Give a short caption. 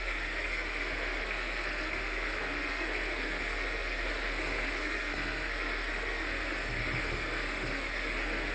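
Heavy rain and hail falling, a steady hiss with a few sharp ticks of hailstones striking hard surfaces.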